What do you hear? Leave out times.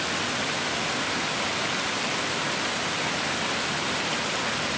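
Steady rain, an even hiss of falling water, strongest in the upper range.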